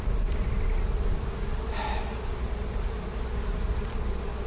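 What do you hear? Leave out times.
Honey bees buzzing in a steady hum over an open hive, with a few light clicks of a metal hive tool prying frames loose late on.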